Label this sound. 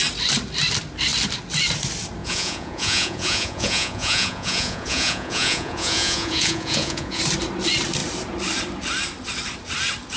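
robot motor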